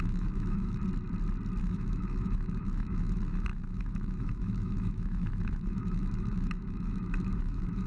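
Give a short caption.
Steady wind buffeting and road rumble on a handlebar-mounted camera's microphone as a road bike rides along asphalt.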